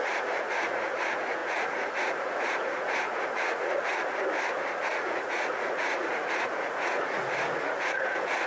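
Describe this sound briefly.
Close-up lion panting in a quick, even rhythm, a lion cooling itself while resting in the midday heat.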